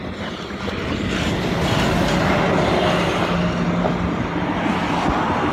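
Diesel locomotive engine running nearby with a steady low hum, swelling louder from about half a second in and easing off near the end.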